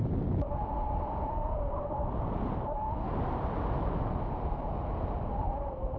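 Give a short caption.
Loud, steady rush of wind buffeting the microphone of an action camera on a paraglider harness in flight.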